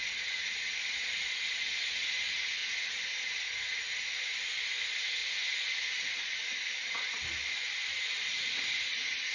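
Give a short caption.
Sound-equipped N scale models of Union Pacific GTEL 4500 gas-turbine locomotives, standing with their turbines running: a steady, high turbine hiss from the models' small speakers.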